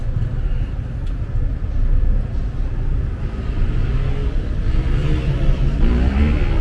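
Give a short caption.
Street traffic: cars driving past on a multi-lane avenue with a steady low rumble.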